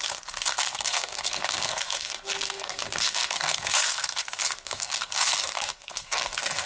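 A 2019 Panini Playoff football card pack's plastic wrapper being torn open and crinkled in the hands: a dense, continuous crackling with many small clicks.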